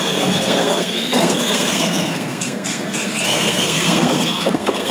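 Retro R/C monster trucks racing on a concrete floor: their electric motors and gearboxes whining, the pitch rising and falling with the throttle, with tyre noise and a couple of sharp knocks.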